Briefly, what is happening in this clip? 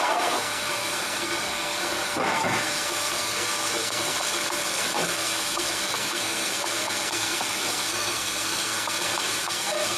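SR Merchant Navy class steam locomotive 35028 Clan Line standing and simmering.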